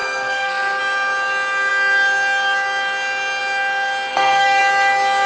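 DeWalt XR cordless compact trim router with a templating bit running at full speed, a steady high whine while it routes a mortise pocket along a scrap-wood template. The whine steps up in loudness about four and a half seconds in.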